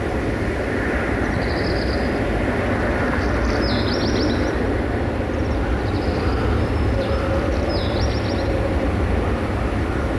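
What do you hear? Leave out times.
Outdoor rural ambience.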